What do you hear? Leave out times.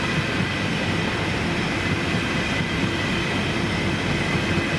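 Two electric trains pass in turn. First a Stadler KISS double-deck electric multiple unit goes by with a whine of gliding motor tones.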